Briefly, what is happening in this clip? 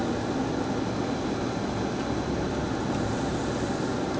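Car driving: steady road and engine noise heard from inside the cabin.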